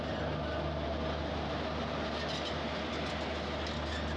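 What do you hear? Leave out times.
Passenger coaches of an express train rolling past as it pulls out of the station, a steady low rumble throughout.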